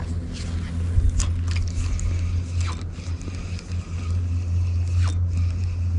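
Spinning reel cranked to retrieve a lure just after a cast, giving scattered light clicks and scrapes over a steady low rumble.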